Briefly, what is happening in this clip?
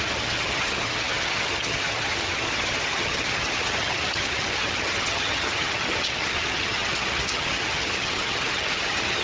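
Steady rain falling, with scattered sharper ticks of single drops hitting nearby surfaces.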